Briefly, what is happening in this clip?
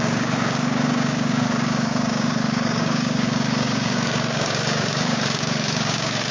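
Small engine of a motorized wheelbarrow (power barrow) running steadily as it drives along.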